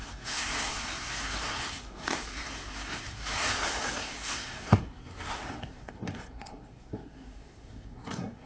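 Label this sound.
cleaning products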